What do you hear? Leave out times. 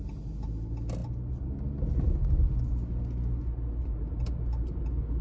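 Car driving at town speed, heard from inside the cabin: a steady low road and engine rumble.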